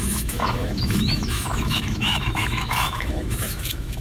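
French bulldogs panting close by, with a few short breathy bursts.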